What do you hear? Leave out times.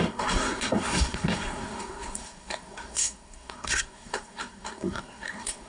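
Handling noise as a hooked walleye is held and the jig is worked out of its mouth.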